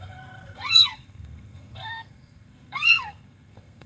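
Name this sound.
kitten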